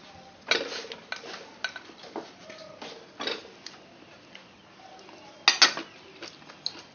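Wooden chopsticks clicking and scraping against ceramic bowls and plates in scattered light knocks, the loudest a quick pair about five and a half seconds in.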